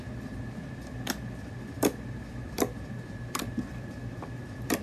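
Glue slime, activated with contact lens solution and baking soda, being poked and pressed by fingertips, giving about five sharp clicks, roughly one every three-quarters of a second.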